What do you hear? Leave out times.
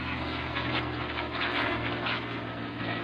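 North American P-51D Mustang's Packard Merlin V12 engine and propeller flying past.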